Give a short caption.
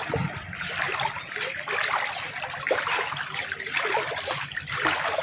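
Brown floodwater sloshing and splashing as someone moves through it.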